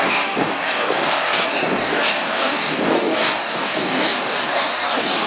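Airbus A320-family jet on final approach with its landing gear down, engines giving a steady jet noise.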